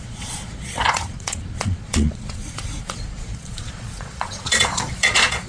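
Scattered light clicks and knocks of household handling, loudest in a short clatter about five seconds in.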